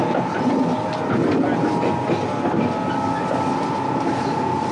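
Onboard running sound of a JR 415 series electric multiple unit, heard from inside the motor car: a steady whine over the running noise, with the wheels clicking over rail joints at irregular intervals.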